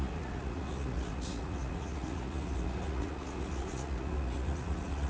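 Marker pen drawing on a whiteboard: a series of short scratchy strokes of the felt tip, in clusters, over a steady low hum.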